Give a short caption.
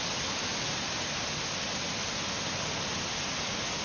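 Waterfall pouring down a rock face into a pool: a steady, hissing rush of falling water.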